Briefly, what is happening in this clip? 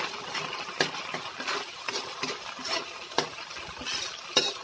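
Metal spoon stirring and scraping a ketchup-based sauce in a metal wok, with irregular clicks of the spoon against the pan over a steady frying sizzle.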